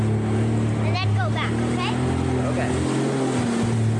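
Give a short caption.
Jet ski engine running at speed over the water.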